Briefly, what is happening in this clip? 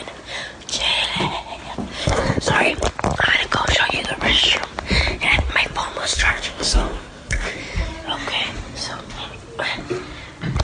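Children whispering to each other.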